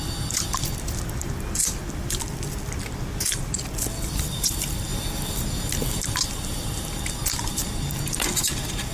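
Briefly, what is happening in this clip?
Brittle dalgona honeycomb candy, made of sugar and baking soda, being bitten and chewed.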